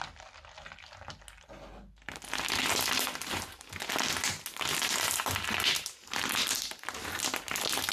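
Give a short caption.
Crunchy slime being squeezed and kneaded by hand, crackling and popping in repeated bursts.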